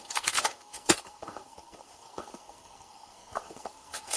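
A wet screen-cleaning wipe is rubbed over a phone's bare glass screen, with a faint, irregular scatter of light clicks and taps from the wipe and fingers on the glass.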